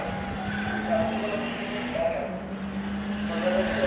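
Race cars on a circuit taking a corner together, engines held at a steady note under load, with short tyre squeals about a second in and again just past two seconds.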